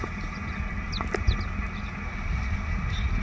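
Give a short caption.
Vultures feeding at a carcass. The background is faint and steady.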